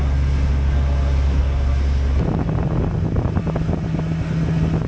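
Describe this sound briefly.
Boat engine running steadily with the boat underway, a constant low drone.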